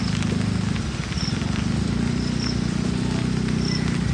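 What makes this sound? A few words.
bamboo sticks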